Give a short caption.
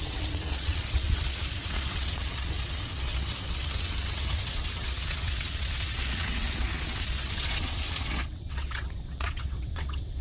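Garden hose spraying water onto concrete stepping stones, washing play sand down into the joints between them.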